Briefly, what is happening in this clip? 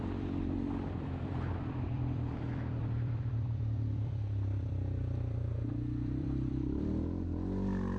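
CF Moto 450L ATV's 400 cc single-cylinder engine running under load while riding, its pitch rising and falling several times as the throttle is opened and eased off.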